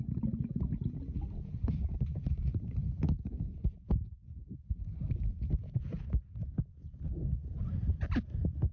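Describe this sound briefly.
Muffled low rumbling of water sloshing against a phone's microphone while it records underwater.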